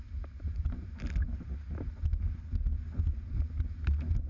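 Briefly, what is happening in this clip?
Gusty wind buffeting the microphone of a camera riding on a windsurfer under way: a loud, constant low rumble, broken by frequent sharp knocks and splashes as the board runs over chop.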